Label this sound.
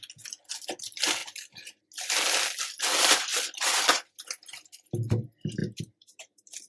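plastic bag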